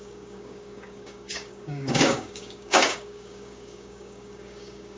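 Light kitchen handling noises: a soft knock, a short scuffing sound and one sharp click at the counter, over a steady faint hum.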